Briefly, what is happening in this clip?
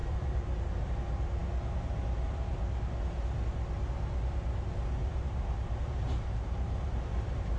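Volvo B7TL double-decker bus cruising at steady speed, heard from the driver's cab: its rear-mounted six-cylinder diesel running under load over a heavy, even road rumble, with a steady whine held throughout.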